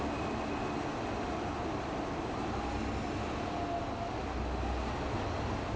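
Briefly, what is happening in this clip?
Kanto Railway KiHa diesel railcars' engines running at a station: a steady, loud low rumble whose deep note swells and shifts several times.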